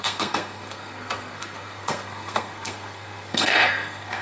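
Small metallic clicks and ticks of a screwdriver working the screw terminals of an amplifier board, then a louder clatter about three and a half seconds in as the screwdriver is set down on the wooden desk.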